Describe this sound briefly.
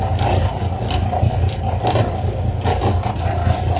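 Fishing boat's engine running steadily under a hiss of water, with frequent sharp slaps as skipjack tuna are flicked out of the sea and land on the deck.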